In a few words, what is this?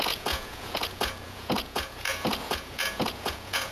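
clicking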